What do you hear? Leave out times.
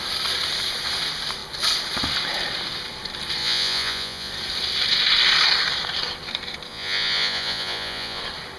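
Wind rushing over the microphone.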